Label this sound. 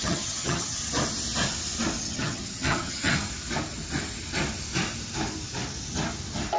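steam locomotive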